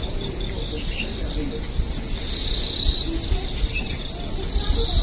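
A steady, high-pitched insect chorus that swells and fades every few seconds, over a low rumble.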